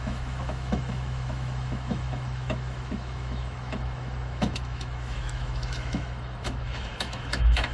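Hand screwdriver backing screws out of a wooden prop inside a car door: scattered small clicks of the tool and screw, with a dull thump about seven and a half seconds in.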